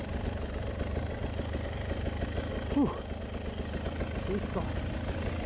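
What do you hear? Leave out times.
Beta RR 300 single-cylinder two-stroke enduro motorcycle being ridden on a dirt trail, the engine running and changing revs with the throttle.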